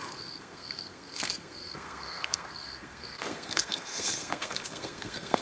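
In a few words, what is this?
cricket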